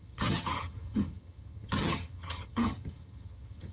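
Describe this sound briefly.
Kitchen knife chopping celery leaves on a wooden cutting board.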